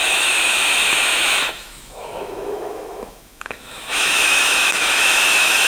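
Two long draws, about two seconds each, on a vape mod with a rebuildable dripping atomizer: air hissing through the atomizer with a steady high whistle, each followed by a softer breath as the vapour is blown out. A sharp click falls in the middle of the second draw.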